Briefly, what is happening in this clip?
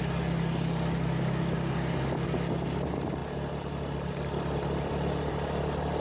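A small engine running steadily.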